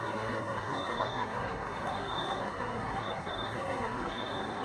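Double-decker tour coach running as it pulls away at low speed, with a high-pitched warning beep sounding about once a second over the engine.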